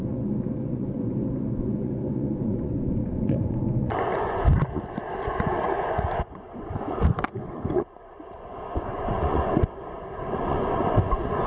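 Muffled underwater sound picked up through a camera housing: a steady low hum with rushing water. About four seconds in it turns rougher and uneven, broken by several knocks and bumps.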